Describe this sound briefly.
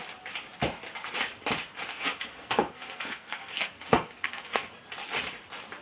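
A large dog chewing and tearing at a paper wrapper to get at the food inside: irregular crinkling and chewing clicks, with a few sharper, louder clicks here and there.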